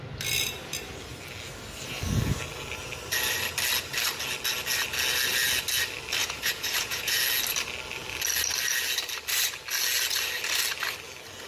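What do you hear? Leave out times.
A metal tool scraping and scrubbing at corroded battery terminals inside a used 9.6 V cordless drill's battery socket: metal rasping on metal in irregular bursts of quick clicks. The corrosion on the terminals comes from acid vapour given off by an old battery.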